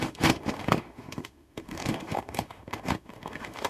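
Sharpie markers knocking together and a crinkly metallic fabric pencil pouch rustling as the markers are packed into it: irregular rustles and small clicks.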